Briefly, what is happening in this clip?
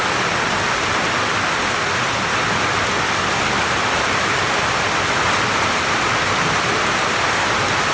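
Steady rain heard from under a roof, falling on the roof and on the surrounding banana and tree leaves.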